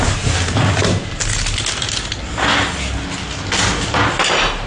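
Household objects being handled: a knock at the start and another about a second in, a few light clicks, then three short scraping or rustling sounds.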